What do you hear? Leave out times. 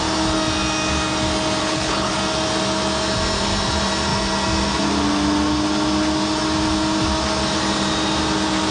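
Table-mounted router running at a steady high whine while a 1/8 inch rabbeting bit cuts a step along the edge of an MDF panel.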